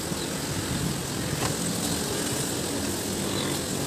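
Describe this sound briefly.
A steady low engine rumble of nearby motor traffic, with a few faint scrapes of a hand-held metal cheese grater.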